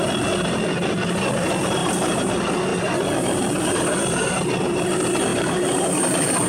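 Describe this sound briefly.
ZEDA-PN5000 high-capacity industrial document shredder running steadily while shredding paper: a constant mechanical drone with the noise of paper being torn through its cutters.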